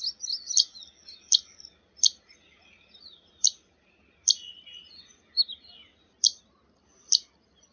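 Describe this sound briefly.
Zitting cisticola calling.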